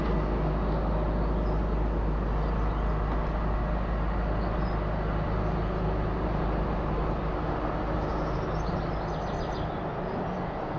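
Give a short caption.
A steady low engine drone.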